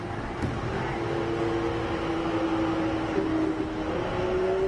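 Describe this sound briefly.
Onboard running sound of a Kintetsu 1021 series electric train with Hitachi GTO-VVVF inverter control: a steady rumble of wheels and motors in the tunnel.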